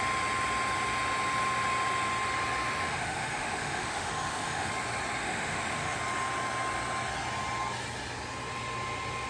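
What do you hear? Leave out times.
Electric heat gun blowing steadily, a rushing air noise with a steady whine.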